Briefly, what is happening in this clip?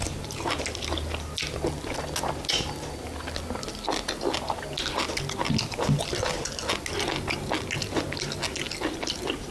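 A person eating Ijebu egusi soup and fufu by hand, chewing with frequent irregular wet smacks and clicks from the mouth.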